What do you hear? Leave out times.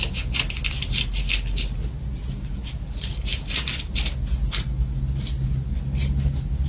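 Scissors snipping through paper in irregular runs of quick cuts, with a low steady hum underneath.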